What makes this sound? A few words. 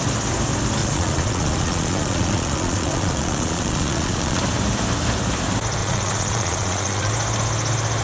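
harvester engine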